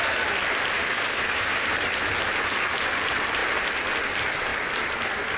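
A crowd applauding: dense, steady clapping that slowly dies down toward the end.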